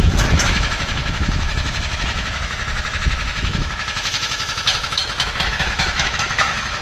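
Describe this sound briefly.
Excavator engine running at a demolition site.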